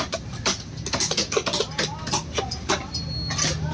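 Knife scraping the scales off a large fish on a wooden chopping block: a fast, irregular run of sharp scratching clicks.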